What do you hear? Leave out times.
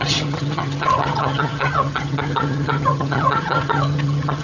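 Chickens clucking with quick, rapid calls.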